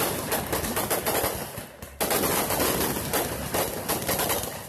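Aerial fireworks crackling and popping in rapid bursts of sharp reports. The crackle eases briefly about two seconds in, resumes suddenly, then tails off near the end.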